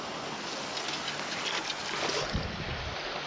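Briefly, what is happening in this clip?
Shallow water sloshing and splashing around a wading person's legs, with small scattered clicks.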